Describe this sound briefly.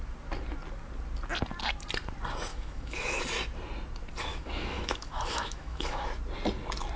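Close-miked biting and chewing of a flaky egg-yolk pastry.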